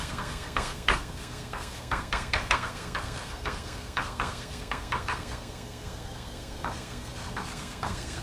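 Chalk writing on a chalkboard: short scratchy strokes and taps in quick, irregular runs, thinning out to a few strokes in the last few seconds.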